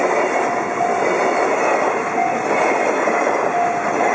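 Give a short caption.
A JR Freight container train rolls slowly through a level crossing, its wagon wheels clacking over the rail joints. Over the train noise, the crossing's warning bell dings steadily and repeatedly.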